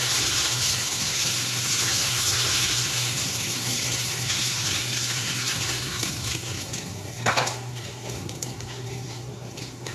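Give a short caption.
Thin coconut-milk crepe batter sizzling as it is piped in loops onto a hot tawa.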